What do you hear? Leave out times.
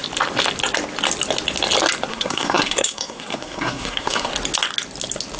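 Close-up chewing of braised pig tail: a steady run of wet clicks and crackles from the mouth, with no pause.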